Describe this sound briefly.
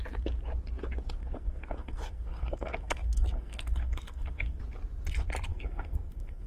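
Close-miked eating sounds: crisp bites and chewing of baked bread rolls dipped in a thick purple sauce, with many irregular crunching clicks.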